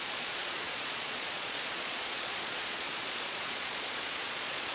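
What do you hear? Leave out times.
Whatcom Falls, a broad waterfall, pouring steadily: a loud, even rush of falling water, hissy and bright with little low rumble.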